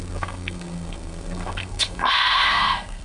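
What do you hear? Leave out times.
Someone drinking a sweet drink from a plastic bottle: small clicks from handling the bottle and soft mouth and swallowing sounds.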